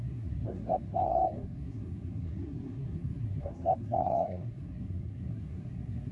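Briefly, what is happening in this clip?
Spotted dove (tekukur) cooing.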